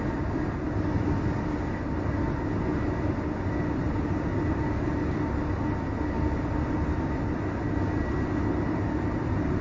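Steady low rumbling noise with a faint even hum, unchanging throughout.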